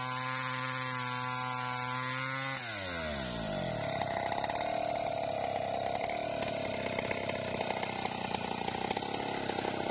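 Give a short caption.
Stihl 070 two-stroke chainsaw running hard, cutting into a teak trunk at its base.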